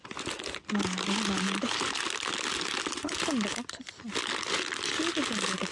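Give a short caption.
Plastic snack wrappers and the coated lining of a small drawstring bag crinkling and rustling as wrapped snacks are handled and packed into the bag, in bursts with brief pauses between them.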